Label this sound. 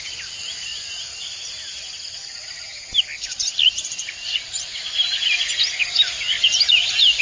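birds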